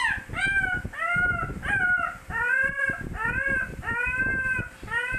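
A six-week-old puppy sick with parvovirus crying in distress: about nine high, drawn-out whimpering cries in a row, each rising and then falling in pitch.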